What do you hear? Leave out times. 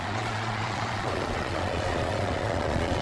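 Engine and propeller of an ultralight flying-boat trike droning steadily as it flies past overhead.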